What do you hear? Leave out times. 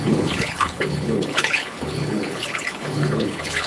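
WaveForce 14 kg top-loading washing machine on its jeans programme, agitating a load of jeans in water.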